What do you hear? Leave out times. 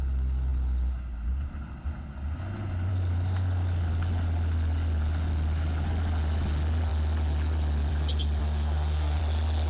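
Diesel engine of a loaded Hino coal dump truck passing close, running loud and steady with its engine note slowly rising.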